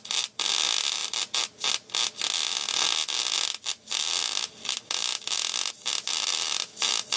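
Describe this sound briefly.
Electric arc welding on a steel bar: the arc crackles and sizzles in a string of short runs.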